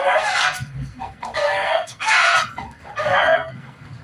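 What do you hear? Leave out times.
Chickens calling.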